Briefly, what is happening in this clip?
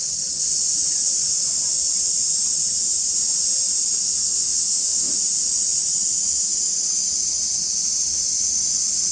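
A steady, high-pitched insect chorus that drones without a break.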